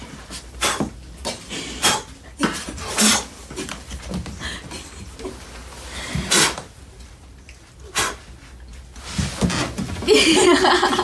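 Macaques moving close by: short, sharp clicks and taps at irregular intervals. A brief vocal sound comes near the end.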